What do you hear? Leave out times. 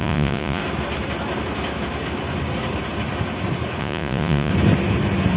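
Fishing boat's engine running steadily under wind and choppy-sea noise.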